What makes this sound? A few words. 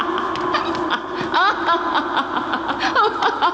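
laughter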